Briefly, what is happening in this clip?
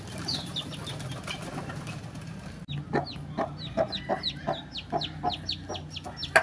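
Kitchen knife slicing tomatoes on a wooden cutting board.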